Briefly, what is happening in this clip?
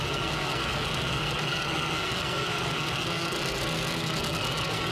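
Nitro-burning A/Fuel dragster engine idling, very loud and steady, close to the on-board microphone.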